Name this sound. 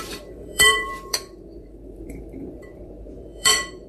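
glass bowl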